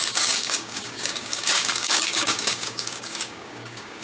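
Foil wrapper of a trading-card pack crinkling and tearing as it is ripped open by hand, in crackling bursts that die away about three and a half seconds in.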